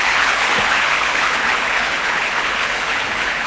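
Audience applauding steadily at the close of a speech.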